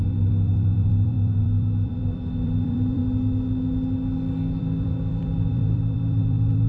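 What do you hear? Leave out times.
Cabin noise inside an Airbus A320-family jet airliner on the ground: a loud, steady drone of engine and air-system hum made of several steady tones, one of which slowly rises in pitch.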